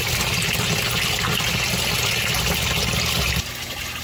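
Water pouring in a steady stream out of the end of a PVC effluent pipe and splashing into the water of a sump. About three and a half seconds in it cuts off suddenly, leaving a much quieter steady hiss.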